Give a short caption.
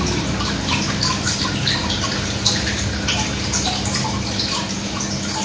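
Water dripping and trickling in irregular little splashes over a steady low hum.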